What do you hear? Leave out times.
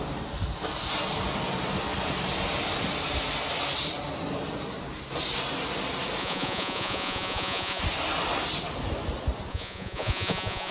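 Carpet-cleaning extraction wand spraying and sucking water through the carpet, a steady loud hiss.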